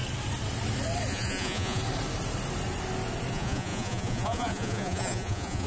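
Road traffic going by: motorbikes and a car passing with a steady engine and tyre rumble, and faint voices nearby.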